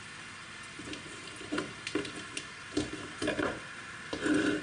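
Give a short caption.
Large chunks of bark being handled and laid into the bottom of a thin plastic orchid pot as drainage: scattered knocks and scrapes of bark against the plastic.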